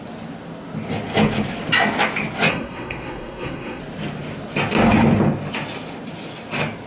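Plastic plasterboard plugs being pushed into holes in a plasterboard ceiling: a few light knocks and scrapes, then one louder knock about five seconds in.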